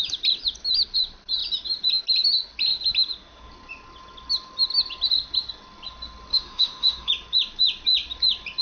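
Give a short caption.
Newly hatched blue-egg-layer chicks peeping.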